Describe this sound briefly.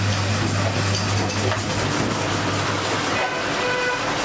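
Belt-driven ice-shaving machine spinning a block of ice against its blade: a steady motor hum under a grinding hiss of ice being shaved.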